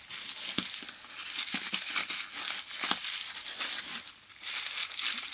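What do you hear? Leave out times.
Scissors snipping through plastic wrapping and tape, with the wrap crinkling and rustling as it is cut open, a few sharp snips among the irregular rustles.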